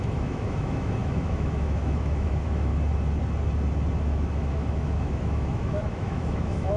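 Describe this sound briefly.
Steady in-flight noise inside an Airbus A320 cockpit: constant airflow and engine noise with a deep, even hum underneath.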